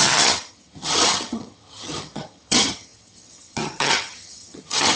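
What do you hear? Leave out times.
Tape seals on a cardboard toy box being cut and the cardboard flaps worked open: a series of scratchy rasps and scrapes of tape and cardboard with short pauses between them.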